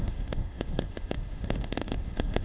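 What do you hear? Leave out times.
Wind rushing over a bicycle-mounted camera's microphone, with tyre and road noise from the moving bike and frequent small clicks and rattles as the mount shakes over the road surface.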